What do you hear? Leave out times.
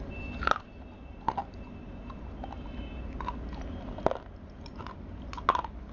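Crunchy food being bitten and chewed close to a clip-on microphone.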